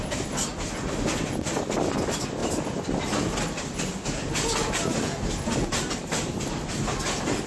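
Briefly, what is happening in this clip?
Open-air passenger car of a heritage train rolling along the track: a steady rumble with frequent clacks and rattles from the wheels and car body.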